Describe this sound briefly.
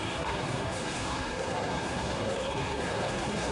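Basketball game in play: players shouting and calling to each other while a basketball is dribbled on the court.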